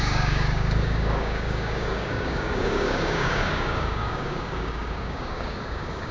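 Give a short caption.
Street traffic noise.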